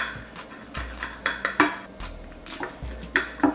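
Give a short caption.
Knife and metal spoon clinking and scraping against a glass dish while cutting soft patties, in irregular sharp clicks, several of them loud.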